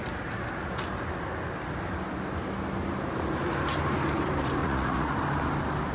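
Yanmar YC90-G 9 hp diesel tiller engine idling steadily, a little louder from about three seconds in, with a few light clicks.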